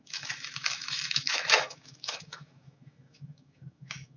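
Hockey card pack wrapper being torn open and crinkled for about a second and a half, followed by a few short rustles and clicks as the cards are handled.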